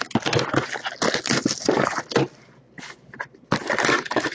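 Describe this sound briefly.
2019 Bowman Chrome cardboard card boxes being opened and their foil trading-card packs handled and stacked, with irregular crinkling, tearing and tapping.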